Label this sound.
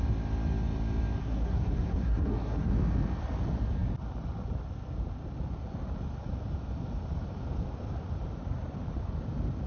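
motorcycle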